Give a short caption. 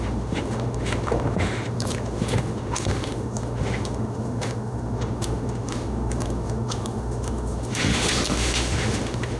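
Close-miked chewing of a mouthful of ground-beef, rice and cheese casserole. Occasional short clicks and scrapes of a wooden fork against the plate come in.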